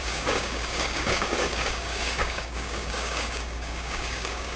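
Paper fast-food bags and plastic wrapping rustling and crinkling as they are handled and unpacked, with irregular small crackles over a steady low hum.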